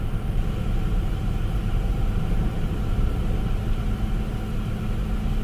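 Steady cabin noise of a Pontiac Vibe cruising at highway speed: a low road and engine drone with a fainter hiss above it.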